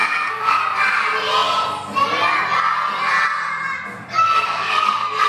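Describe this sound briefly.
A group of preschool children singing loudly together in unison, phrase by phrase.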